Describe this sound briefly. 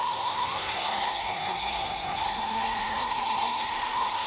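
Variac-controlled electric drill spinning a small generator up to speed.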